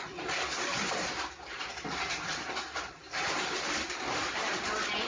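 Rustling and crinkling of plastic air-pillow packing and cardboard as a shipping box is dug through and unpacked, in two spells.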